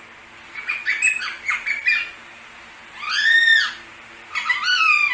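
Rose-ringed parakeet squawking: a quick run of short calls, then two longer harsh calls that each rise and fall in pitch. Its owner takes the calls for the bird being angry.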